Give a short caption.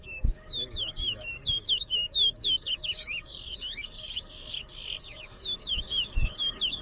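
Towa-towa seed finches singing against each other in a whistling match: a dense, unbroken run of quick, downward-sliding whistled notes. A few dull thumps fall at scattered moments.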